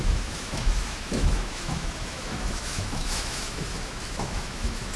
corridors, Nanzenji zen garden, Kyoto - dim lights, windows wide open
gardens sonority
wooden floor, steps, murmur of people, bamboo tube ... and distorted microphones connection
Kyōto-fu, Japan